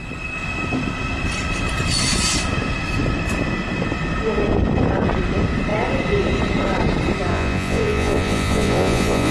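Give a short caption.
An ICE 4 electric high-speed train running through the station and moving away, with a continuous rumble of wheels on rail.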